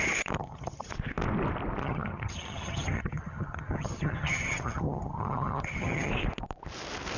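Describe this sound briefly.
Seawater churning and splashing close against the camera, with uneven gusts and sudden dropouts.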